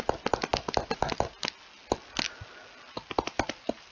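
Stylus tapping and clicking on a tablet screen during handwriting: a quick irregular run of sharp taps, a short pause a little after halfway, then more taps.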